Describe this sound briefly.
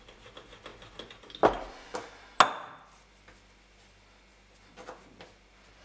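A wooden rolling pin knocking and rolling on a wooden tabletop as noodle dough is rolled out and folded.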